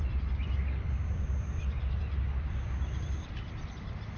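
Low rumble of wind buffeting the microphone, easing a little past the middle. Through it, a faint high thin note lasting under a second repeats about every second and a half.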